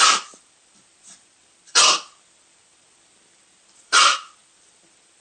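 Small dog barking three times, each a short sharp bark about two seconds apart.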